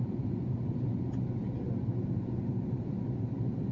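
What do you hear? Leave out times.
Steady cabin noise inside a jet airliner in flight: an even, low hum of the engines and rushing air.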